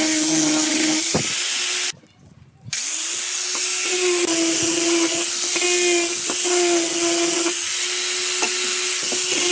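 Angle grinder with a sanding disc running against pine, a steady motor whine over the hiss of the abrasive on the wood. The sound cuts out briefly about two seconds in, then the whine comes back rising in pitch as the grinder spins up.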